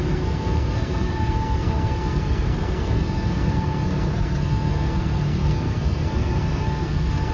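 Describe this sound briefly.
Cabin noise inside an Air France Airbus A380 on the ground before its takeoff roll, its Engine Alliance GP7200 engines running at low power.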